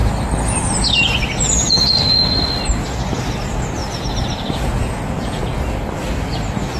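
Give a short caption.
Several songbirds singing and chirping.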